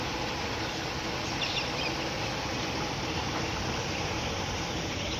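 Steady, faint riverside outdoor background hiss, with a few faint, short high bird chirps about one and a half seconds in.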